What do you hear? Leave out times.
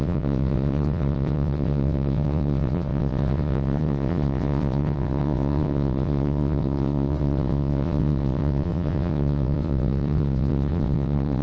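Kawasaki ZX-10R's inline-four engine running steadily at high highway speed, its pitch rising and falling slightly with the throttle, under heavy wind rumble on the microphone.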